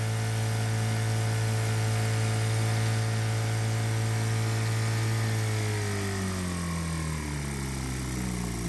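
1940 Johnson 2½ hp outboard motor running steadily at speed, then throttled back about five and a half seconds in, its pitch falling and settling lower toward idle near the end.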